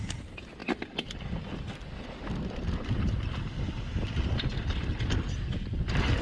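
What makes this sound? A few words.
mountain bike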